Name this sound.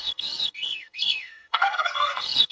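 bird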